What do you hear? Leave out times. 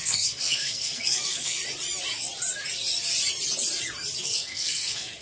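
Many caged songbirds chirping and twittering at once, making a dense, high, busy chorus.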